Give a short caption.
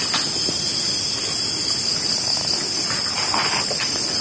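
Night insects, chiefly crickets, trilling in a steady high chorus, with scattered faint clicks.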